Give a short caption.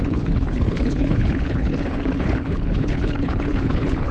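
Mountain bike riding fast down dirt singletrack: knobby tyres rolling and chattering over the trail and the bike rattling with many small knocks, under steady wind rumble on the camera microphone and a steady hum.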